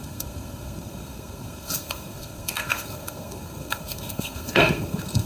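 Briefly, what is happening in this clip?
Near-quiet room with sparse, short clicks and taps from paper-crafting materials being handled at a table.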